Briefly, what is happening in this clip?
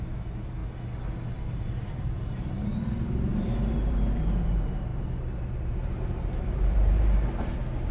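Ford-chassis Coachmen Class C motorhome driving in slowly and pulling up close, its engine a low rumble that grows louder as it nears.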